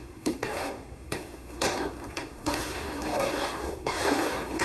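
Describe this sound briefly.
A long-handled metal slotted spoon stirring thick, foaming jaggery syrup in a large aluminium pot, with irregular clicks and knocks as it strikes and scrapes the pot's sides. The syrup bubbles and hisses on a high flame underneath.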